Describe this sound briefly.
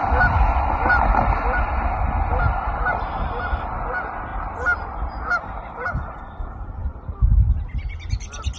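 Geese honking.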